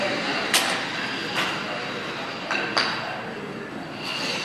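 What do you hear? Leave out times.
Floor shuffleboard discs sliding over a wooden hall floor and clacking against other discs, several sharp knocks spread through.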